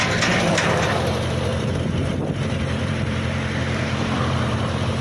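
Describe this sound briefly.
Case Super K backhoe's diesel engine idling steadily.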